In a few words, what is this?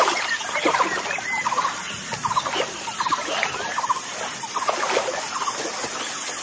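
animal calls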